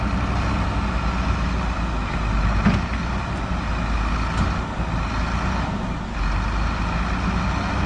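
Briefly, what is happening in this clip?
Heavy diesel earthmoving machinery running steadily under load.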